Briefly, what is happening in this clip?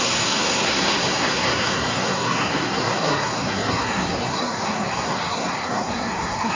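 Waterfall: water rushing and splashing down over stepped rock, a loud steady noise.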